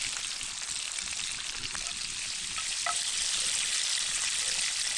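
Bacon sizzling in cast iron skillets over a campfire, a steady frying hiss, with a couple of light clicks about two and three seconds in.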